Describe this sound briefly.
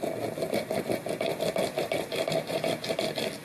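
A lemon half twisted and pressed by hand on a plastic reamer juicer over a glass bowl.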